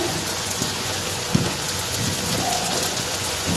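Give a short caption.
Steady hiss with scattered small crackles and pops as papad is roasted over an open gas burner flame, with onions frying in a wok on the next burner.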